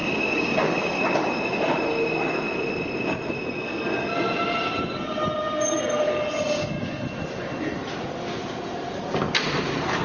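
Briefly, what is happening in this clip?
R160A-2 subway train pulling into an underground station: a steady rumble of cars and wheels on the rails, with high, steady wheel squeal.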